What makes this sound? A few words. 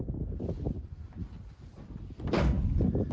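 tailgate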